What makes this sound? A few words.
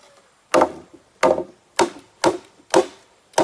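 bamboo chopping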